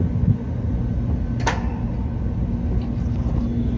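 Steady low hum of a running rooftop heat-pump unit, with a single sharp click about one and a half seconds in.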